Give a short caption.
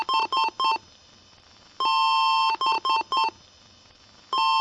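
Computer beep code from a PC speaker.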